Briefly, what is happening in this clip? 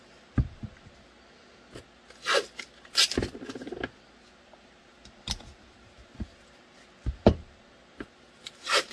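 Blue painter's tape being pulled, torn and pressed onto a pistol mold.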